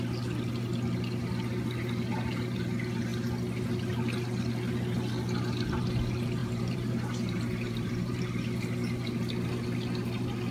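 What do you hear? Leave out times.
Steady hum of reef aquarium equipment with water circulating in the tank, unchanging throughout.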